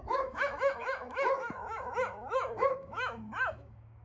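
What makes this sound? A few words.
dog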